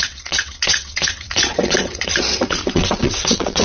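Quick, even hand-pump strokes, about two or three a second, each a short hiss, during a vacuum leak test of a Stihl MS170 chainsaw that is hunting an air leak.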